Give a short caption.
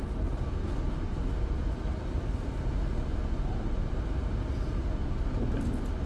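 Steady low background rumble of classroom room noise.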